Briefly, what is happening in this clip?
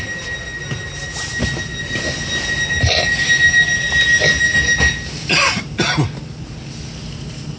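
Merseyrail Class 777 electric train running slowly into an underground platform.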